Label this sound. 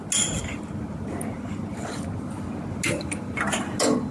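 metal clanks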